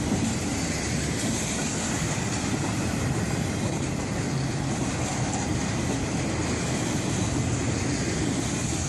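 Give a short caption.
Florida East Coast Railway intermodal freight train rolling past close by: the steel wheels of its trailer flatcars and double-stack container well cars make a loud, steady noise on the rails.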